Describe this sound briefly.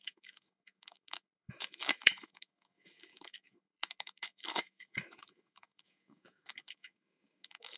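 Plastic wrapping and card-pack wrappers crinkling and tearing as a sealed box of basketball card packs is opened and the packs handled, in irregular crackly bursts.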